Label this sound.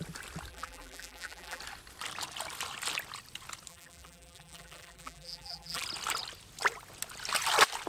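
water splashing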